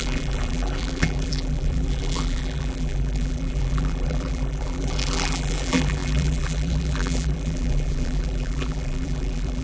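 A person chewing a mouthful of macaroni and ground-beef skillet dinner, with faint soft clicks and one sharp click about five and a half seconds in, over a steady low hum.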